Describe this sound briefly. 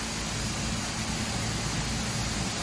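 Superior Sidetrac 700 touch-free car wash spraying high-pressure water over the car, a steady rushing hiss.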